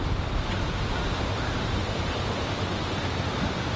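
Wind buffeting the microphone: a steady, loud rushing rumble, heaviest in the low end.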